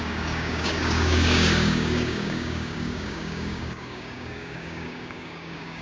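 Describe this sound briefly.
Street traffic.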